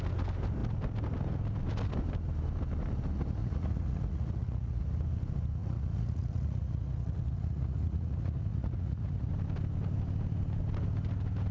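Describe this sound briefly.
Harley-Davidson V-twin engine running at road speed, heard from the rider's seat with wind rushing over the microphone.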